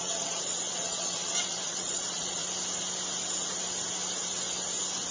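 Kimla CNC router running: a steady hiss with a low, even hum.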